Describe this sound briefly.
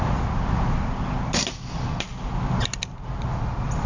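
Remington 1875 CO2 air revolver firing wadcutter pellets.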